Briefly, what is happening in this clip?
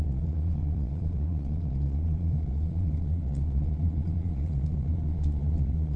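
Steady low rumble of an airliner's cabin noise from its engines and its wheels rolling on the ground, with a few faint ticks.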